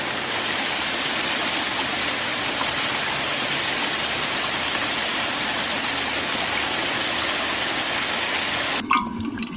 Lake Shore East Park West Water Garden
Recorded on Zomm H4N. Four sounds total; First is standing next to the Side Fountain. Second through fourth are recorded on the Zoom with a home made hydrophone. Second is of the water running over the metal trough. Third is inside the water trickling down. Fourth is the water falling on the rocks.